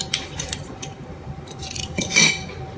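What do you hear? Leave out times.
Hard kitchenware being handled on a table: a few light clicks.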